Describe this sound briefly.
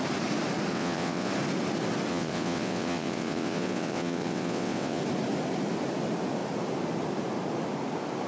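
Pacific surf breaking and washing up a flat sandy beach.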